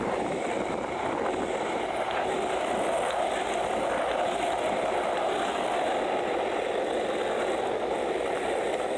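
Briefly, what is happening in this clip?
Skateboard wheels rolling over concrete: a steady, even rolling noise.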